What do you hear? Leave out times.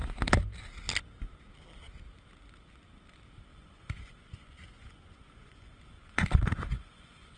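Handling noise on a GoPro Hero HD camera in its housing: irregular knocks, taps and scrapes as it is held and fitted to its mount.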